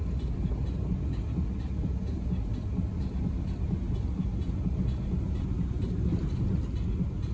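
A vehicle driving, giving a steady low road rumble with scattered light clicks and rattles.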